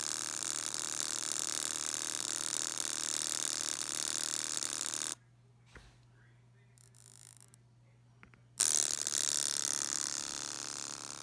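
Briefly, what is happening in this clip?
Small, damaged loudspeaker driven at full volume, putting out a harsh, distorted buzzing.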